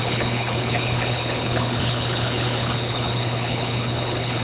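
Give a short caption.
2x72 belt grinder running as a steel knife edge is sharpened against the belt.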